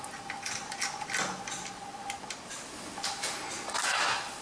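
Chainsaw chain clinking against steel magnetic hooks and the bar as a chain is hung: a scatter of light metallic clicks and rattles, the loudest about three and a half seconds in.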